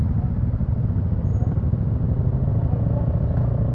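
Many motorcycle engines idling together in a pack, a loud, steady, low-pitched engine sound with a fast pulse.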